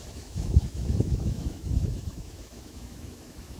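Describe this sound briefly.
Wind buffeting the microphone.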